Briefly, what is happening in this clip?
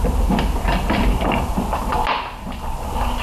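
Small irregular clicks and knocks of hands handling an LPG filler valve and its bracket in a car's fuel-filler recess.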